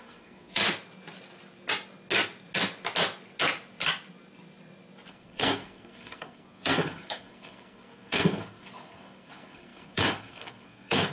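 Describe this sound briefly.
Claw hammer striking a frozen plastic water bottle, about fifteen sharp knocks at an uneven pace, breaking the ice inside into chunks.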